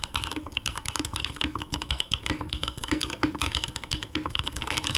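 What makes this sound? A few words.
mechanical keyboard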